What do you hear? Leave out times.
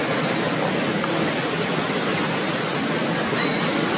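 Steady hiss of outdoor background noise.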